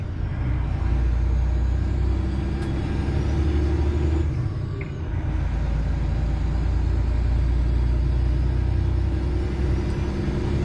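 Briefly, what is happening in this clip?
Semi truck's diesel engine heard from inside the cab while driving and working up through the gears: a steady low drone with a whine that climbs in pitch and falls back several times, with short dips in loudness at the gear changes.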